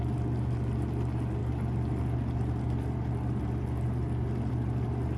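Steady low mechanical hum, like a running fan or motor, with a faint even hiss over it; it holds unchanged throughout.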